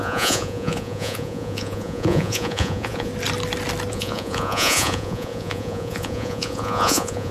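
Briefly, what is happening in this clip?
Close-up sounds of a durian being pulled apart by hand and its soft flesh eaten: irregular short tearing, squishing and chewing noises. A faint steady hum runs underneath.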